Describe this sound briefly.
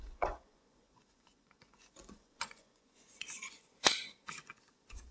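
Zhiyun Smooth 5S smartphone gimbal being handled and folded: scattered clicks, taps and light scrapes from its arms and joints.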